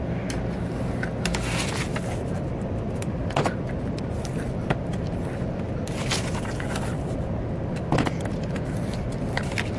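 Envelope punch board in use: the scoring tool scratching briefly along the board's groove through the paper, twice, and two sharp clicks of the punch, about four and a half seconds apart.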